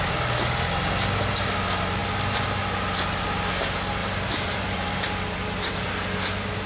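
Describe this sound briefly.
Vehicle engine running steadily on a snowy track, its pitch wavering slightly.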